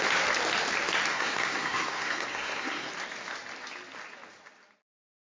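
Small audience applauding by hand, fading out steadily and cutting to silence about four seconds in.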